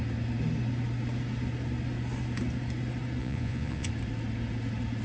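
Car on the move, a steady low engine and road drone, with a few faint clicks around the middle.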